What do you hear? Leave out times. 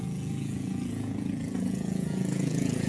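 A motorcycle passing close by.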